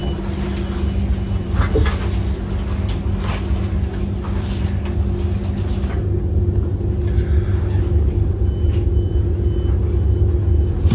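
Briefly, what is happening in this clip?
Steady low hum inside a Siemens Viaggio Comfort railway passenger coach standing at a station platform.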